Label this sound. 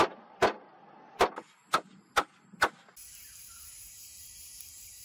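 hatchet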